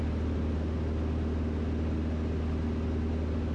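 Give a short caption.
Single-engine piston light aircraft, a Van's RV-6A, heard from inside the cockpit: a steady engine and propeller drone with rushing air.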